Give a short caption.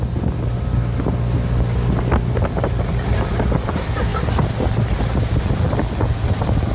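Boat motor running steadily at speed while towing, with wake water rushing and wind buffeting the microphone.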